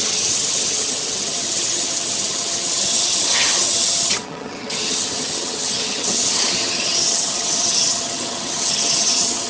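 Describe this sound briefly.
Airbrush hissing as it sprays thinned detail white paint in long continuous passes.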